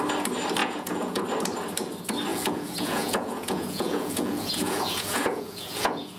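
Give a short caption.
Metal knocks, clinks and handling noises as an ER32 collet chuck is fitted and tightened onto a lathe backplate.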